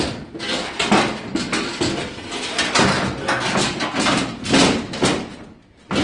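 Sheet-metal floor panel scraping, rattling and knocking against a Triumph TR3's body as it is wiggled and slid into place, with a sharp knock near the end.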